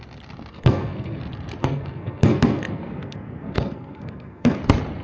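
Aerial fireworks bursting in the sky: about eight sharp bangs at uneven intervals, two of them in quick succession about two and a half seconds in.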